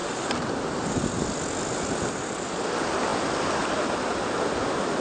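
Steady rush of surf washing onto the beach at night, a little louder from about two and a half seconds in.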